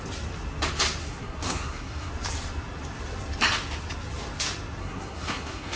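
Hands handling a new iron's plastic three-pin plug and power cord with its tag: a string of short, scattered rustles and light clicks, the loudest a little under three and a half seconds in, over a low steady hum.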